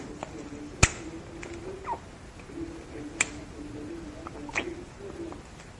Sound effects > Human sounds and actions
masturbation amateur
I SUCK MY BIG TITS AND MASTURBATE MY WET PUSSY there is only sound but very exciting for you I'm really excited that you're listening to me masturbate on the phone in secret. I AM A VIRGIN Big Tits,Masturbate,masturbated Masturbation,PussyShaved,Pussy,Sucking,Solo,Real Orgasm,amateur